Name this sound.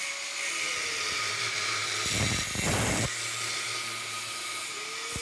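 angle grinder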